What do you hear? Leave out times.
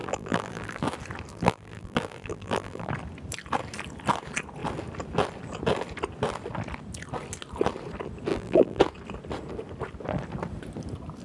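Close-miked eating of black bean sauce noodles: steady wet chewing and mouth clicks.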